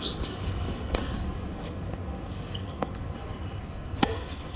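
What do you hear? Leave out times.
Tennis ball being struck by rackets and bouncing on a hard court during play.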